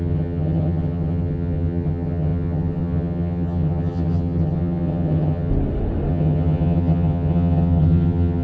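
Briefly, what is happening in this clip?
Car road noise and engine hum heard from inside the cabin.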